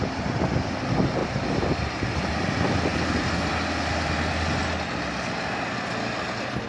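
Tatra eight-wheel dump truck's diesel engine labouring under load as it climbs a steep gravel bank, with a steady low drone whose note shifts about four and a half seconds in.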